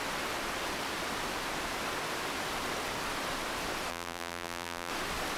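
Steady rushing of a fast-flowing stream running over rocks.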